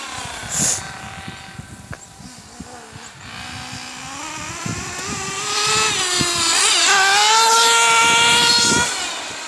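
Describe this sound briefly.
Kyosho MP9 TKI3 1/8-scale buggy's small two-stroke nitro glow engine running at high revs.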